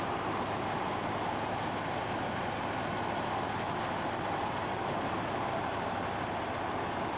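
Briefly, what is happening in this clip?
Wheat thresher driven by a New Holland Ghazi 65 hp diesel tractor, running steadily under load as crop is fed in: a loud, even mechanical din of the threshing drum and the tractor's engine.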